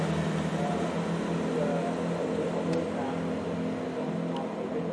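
Diesel engines of a Class 166 Turbo multiple unit running steadily as the train pulls away along the platform. The level eases off slightly as it moves away.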